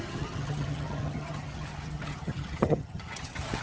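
Outdoor street-stall background noise: a steady low rumble with wind buffeting the microphone, and a short knock just before three seconds in.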